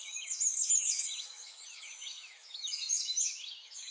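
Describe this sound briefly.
A dense chorus of many small birds chirping, their short high calls overlapping continuously with irregular louder swells.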